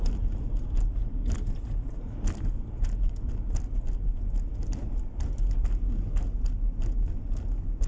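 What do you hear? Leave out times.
A car driving, heard from inside the cabin: steady low road and engine rumble, with frequent small irregular clicks and rattles.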